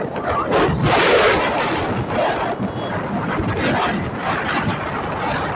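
Wind rushing over a phone microphone on a moving motorcycle, with road and engine noise beneath it. A louder gust comes about half a second in.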